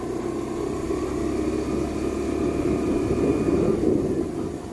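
Suzuki Access 125 scooter's small single-cylinder four-stroke engine running while the scooter rides along, mixed with wind rumble on the microphone. The rumble swells a little past the middle and drops back near the end.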